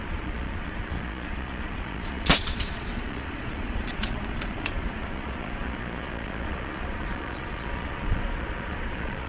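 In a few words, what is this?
air rifle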